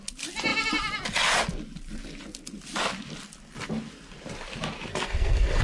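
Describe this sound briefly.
Goats bleating several times in wavering calls, mixed with the scrape and thud of a shovel working soil into a metal wheelbarrow.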